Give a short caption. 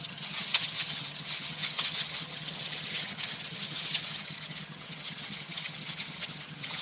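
A steady, low, pulsing engine-like hum.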